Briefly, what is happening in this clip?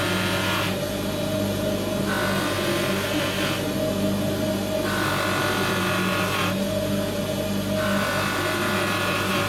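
Bench grinder motor running with a steady hum, while a small metal part is pressed against the spinning wheel again and again.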